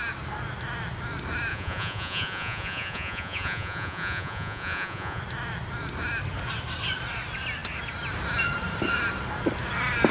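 Birds calling over and over outdoors, several short rising-and-falling calls a second, over a steady low rumble. A few sharp taps come near the end.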